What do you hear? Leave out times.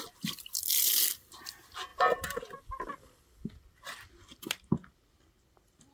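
Metal pots being scrubbed by hand in basins of water: quick rubbing scrub strokes with knocks of metal on metal.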